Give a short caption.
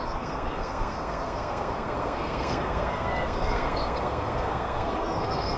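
Cessna 560XL Citation XLS business jet on final approach.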